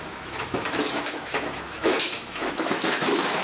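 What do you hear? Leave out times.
Irregular clatter of knocks and clinks, like hard objects being handled and set down, going on throughout.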